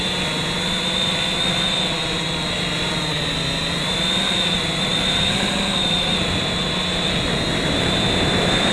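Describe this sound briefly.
FPV quadcopter's brushless motors and propellers whining steadily, heard from the camera mounted on the drone itself, the pitch wavering a little with throttle.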